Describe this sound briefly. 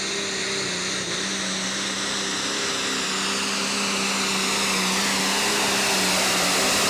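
Pulling tractor engine held at full throttle under load during a sled pull, at a steady pitch and growing louder.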